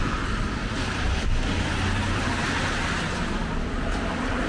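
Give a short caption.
Steady road-traffic noise from cars on the adjacent street.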